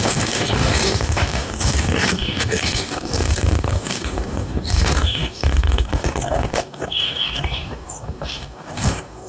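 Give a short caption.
Guinea pigs chewing and crunching on flowers and greens: a dense run of quick crisp clicks and rustles, with a few short high chirps now and then.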